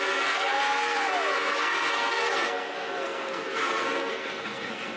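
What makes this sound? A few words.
steam whistle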